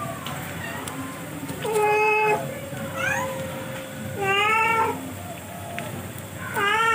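A cat meowing four times, each meow about half a second long, spaced a second or two apart, with a fainter short call between the first two.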